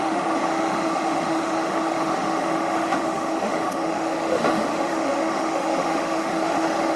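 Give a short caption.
Timberpro TF840B forwarder's diesel engine and hydraulics running steadily under load with a constant whine while its crane grapple works logs.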